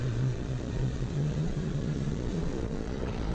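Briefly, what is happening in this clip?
Triple Mercury outboard engines accelerating at full throttle from slow speed.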